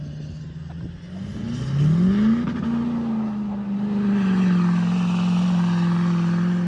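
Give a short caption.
Duramax turbo-diesel pickup engine revving hard and easing off again and again.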